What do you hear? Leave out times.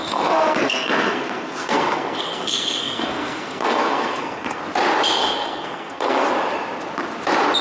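Tennis rally on an indoor court.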